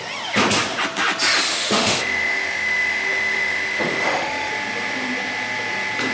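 Workshop noise: about two seconds of irregular handling noise, then a steady high-pitched machine whine.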